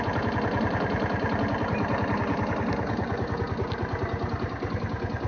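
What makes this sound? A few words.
motorcycle engine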